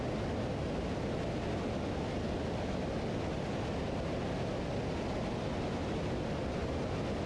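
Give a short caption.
Steady rushing roar of airflow and engine drone from a single-engine light aircraft in cruise flight, picked up by a camera mounted on the outside of the airframe. It does not change.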